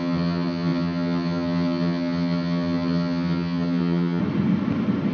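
Steady hum and drone of a standing ET41 electric locomotive's auxiliary machinery, with a faint high whine that stops about four seconds in.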